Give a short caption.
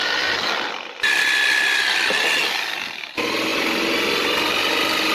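Reciprocating saw running and cutting into an exhaust pipe, its motor whine wavering in pitch as the blade loads up. It runs in three stretches with two brief breaks.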